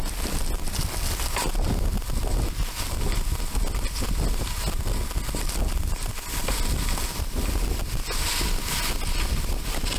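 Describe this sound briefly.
Mountain bike riding a bumpy dirt singletrack: wind buffeting the on-bike camera's microphone over a steady rumble and rattle of tyres and frame.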